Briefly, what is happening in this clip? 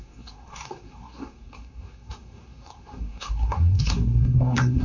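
Close-up chewing and biting of a toasted grilled-cheese melt sandwich with a crunchy Parmesan crust, with many small crackles and wet mouth clicks.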